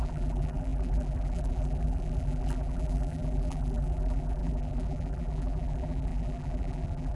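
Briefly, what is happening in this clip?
Steady road and engine noise of a car driving, heard from inside the car, with a few faint clicks.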